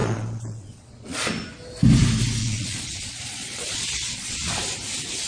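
A knock about two seconds in, then faint, uneven rubbing and scraping of a hand and chalk against a chalkboard as it is wiped and written on.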